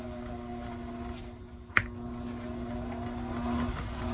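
Small electric motor of a rod-building lathe running steadily with a low hum, turning the chuck that holds the fly rod's grip and blank. A single sharp click about two seconds in.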